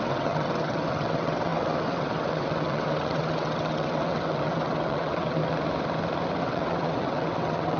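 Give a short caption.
Engine of a wooden fishing boat running with a steady drone, over the wash of breaking surf.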